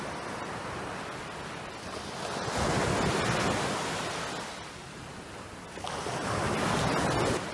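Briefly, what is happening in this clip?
Small sea waves breaking and washing up a sandy beach.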